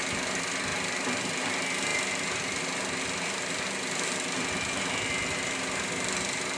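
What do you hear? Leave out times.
35mm film projector running, its film-advance mechanism clattering in a fast, steady rhythm.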